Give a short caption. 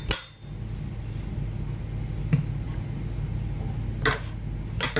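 Tableware handled on a countertop: a metal spoon clinking and scraping in a ceramic bowl, and scissors and a mug set down, heard as scattered sharp clicks and knocks.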